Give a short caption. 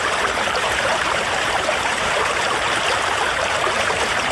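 River water rushing over a shallow rocky rapid: a steady, unbroken rush of white water.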